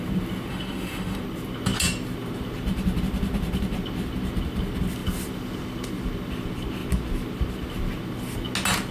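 Pencil and eraser work on a sketchbook page: faint rubbing over a low steady hum, with a sharp tap about one and a half seconds in, a louder one near the end, and two low thumps as the sketchbook is handled and bumps the microphone.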